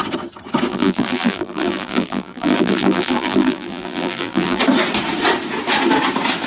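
A small cardboard box being opened: a knife slitting the tape, then the flaps pulled and folded back, with cardboard rubbing and scraping and many sharp clicks. The handling gets busier about two and a half seconds in.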